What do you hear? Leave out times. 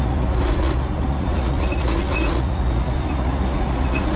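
Wrightbus StreetDeck double-decker bus on the move, its Daimler OM936 7.7-litre six-cylinder diesel engine running steadily under a deep, even rumble.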